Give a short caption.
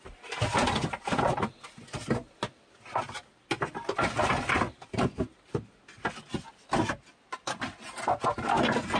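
Bamboo poles being handled and laid in place, knocking and clattering against each other in irregular clusters of knocks.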